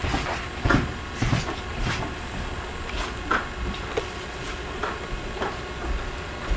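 Newborn baby's small grunts, snuffles and sucking noises, short and irregular, about once a second over a low steady background hiss.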